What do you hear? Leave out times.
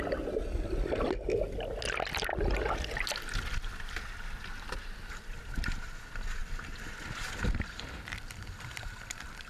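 Water gurgling around a camera held underwater.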